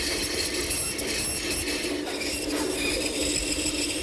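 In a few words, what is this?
bandsaw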